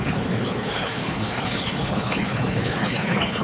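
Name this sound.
finch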